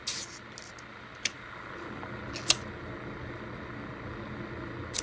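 A few short, light clicks and paper taps from a finger pressing a paper pop-up switch on a paper-circuit page, over a faint steady hum. The sharpest click comes about two and a half seconds in, with a small cluster near the end.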